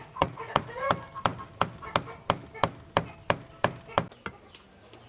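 Large knife chopping raw pork into mince on a wooden cutting board, a steady rhythm of about three strikes a second that stops about four seconds in.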